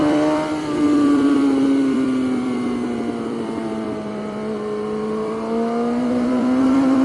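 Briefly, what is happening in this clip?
Sport motorcycle engine running hard at highway speed.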